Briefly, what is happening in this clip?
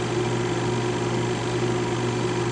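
The track's heavy bass dies away, leaving a steady mechanical whirring hum like a small running machine.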